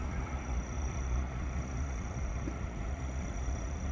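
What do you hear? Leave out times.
Diesel engines of parked fire engines idling: a steady low rumble, with a faint steady high whine above it.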